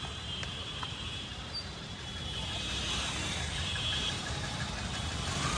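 Road traffic noise: a steady rumble of motor vehicles, growing slightly louder toward the end.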